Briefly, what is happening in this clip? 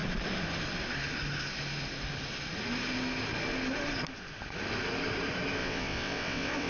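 Jet ski engine running, its pitch rising and falling with the throttle, over the rush of water, with a few sharp knocks from the hull.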